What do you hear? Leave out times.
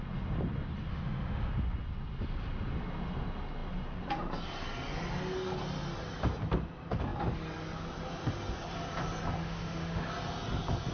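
Dustcart's rear bin lift tipping a plastic wheelie bin, with the truck's engine running and the hydraulics working throughout. There are several sharp knocks and clanks as the bin hits the lift and the hopper, and some high falling hisses.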